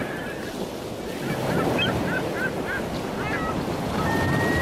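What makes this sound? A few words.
bird flock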